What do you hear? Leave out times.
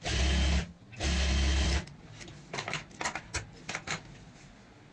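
Juki industrial sewing machine stitching a fabric binding strip in short runs: a brief start.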